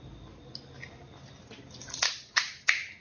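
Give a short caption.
Close-up eating sounds of phuchka (pani puri).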